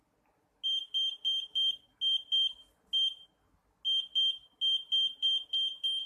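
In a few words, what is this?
buzzer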